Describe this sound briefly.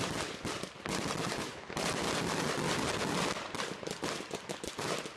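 Many New Year's fireworks going off at once: a dense, continuous barrage of bangs and crackling.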